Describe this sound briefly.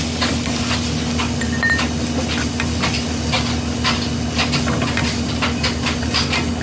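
Coconut filling sizzling as it is stirred in a nonstick skillet.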